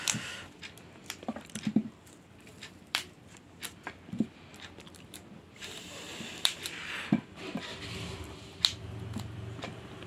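Raw cauliflower being broken and cut into florets by hand with a knife: scattered crisp snaps and crunches as the stalks split.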